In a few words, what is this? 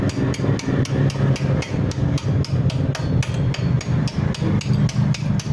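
hammer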